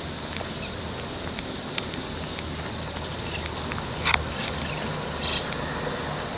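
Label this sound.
cat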